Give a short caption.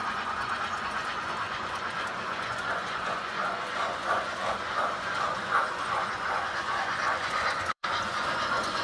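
Lionel standard-gauge tinplate toy trains running on three-rail track: a steady clattering rumble of metal wheels over the rails.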